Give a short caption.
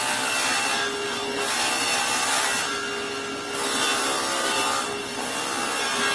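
Table saw ripping thin slats of caixeta wood.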